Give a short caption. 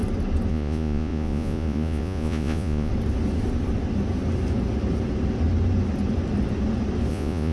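Car on the move, heard from inside the cabin: a steady low rumble of engine and road noise.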